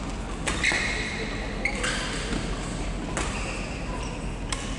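Badminton rackets striking a shuttlecock: several sharp cracks spread through the few seconds, the loudest pair about a second in, ringing in a large hall, with short high squeaks between them.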